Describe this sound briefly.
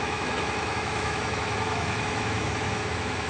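Steady mechanical hum with a few constant tones running through it, unchanging throughout.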